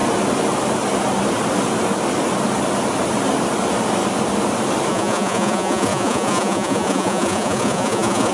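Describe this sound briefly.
Rice mill machinery running: a steady, even noise that does not change.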